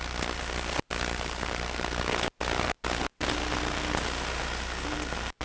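Steady hiss and low hum of old videotape audio with no speech, broken five times by brief dropouts to silence.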